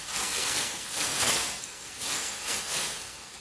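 A thin metal-coated Mylar sheet being shaken out and unfolded, crinkling in several rustling swells. The loudest comes about a second in, and it dies down near the end.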